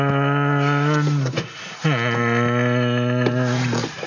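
A man's voice holding two long, low, steady notes, like a hum or a drawn-out drone. The first note breaks off about one and a half seconds in, and the second starts about half a second later.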